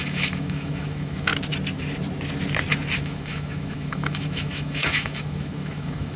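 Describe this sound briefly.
Paper and card being handled: a thin booklet's pages leafed through and stiff printed cards slid over cardboard packaging, in irregular short rustles and crackles.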